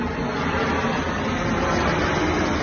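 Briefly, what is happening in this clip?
Jet airliner flying low overhead, its engine noise a steady rush that grows slightly louder.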